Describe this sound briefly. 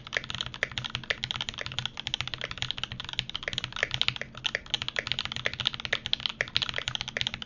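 Fast, continuous typing on a KL-90 mechanical keyboard with lubed and filmed 67g Tangerine linear switches on an aluminum plate with foam.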